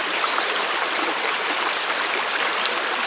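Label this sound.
stream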